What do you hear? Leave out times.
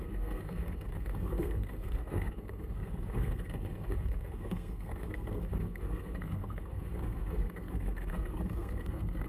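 Steady low rumble of gusty wind and choppy water around a boat on open harbour water, with a few brief knocks.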